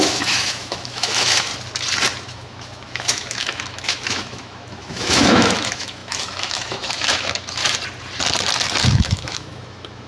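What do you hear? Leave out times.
Intermittent crinkling and rustling: about five irregular bursts.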